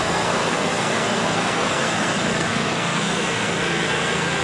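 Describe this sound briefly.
A machine motor running steadily.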